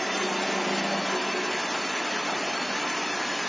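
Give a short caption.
Sawmill head saw cutting a log into cants, a loud steady rush of sawing with the mill machinery running.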